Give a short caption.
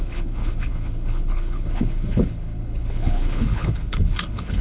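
Steady low rumble heard from inside a parked car's cabin, with a few scattered faint clicks and knocks.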